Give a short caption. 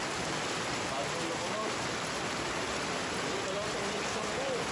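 Heavy rain falling steadily, with water streaming off a roof edge, as a continuous even hiss.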